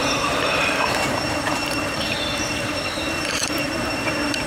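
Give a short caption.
Insects droning steadily with a high, even tone.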